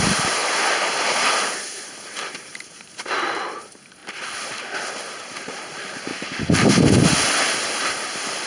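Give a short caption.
Skis scraping and hissing over hard snow in turns down a steep slope.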